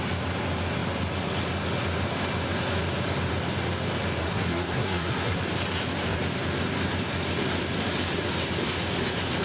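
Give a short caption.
Freight train of open gondola wagons rolling past, the wheels clattering over the rail joints under a steady low rumble.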